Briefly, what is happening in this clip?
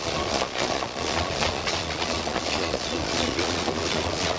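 Narrow-gauge steam train 762.209 running, with a steady rapid clatter of wheels on the rails.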